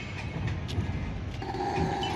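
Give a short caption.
Railway traverser carrying a passenger coach along its rails, its running gear rumbling with metallic clinks and knocks.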